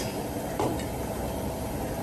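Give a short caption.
Kitchen scissors and a stainless steel bowl set down on a stainless steel prep counter.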